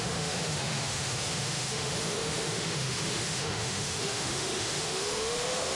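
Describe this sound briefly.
Several demolition derby cars' engines running at high throttle together, loud and steady.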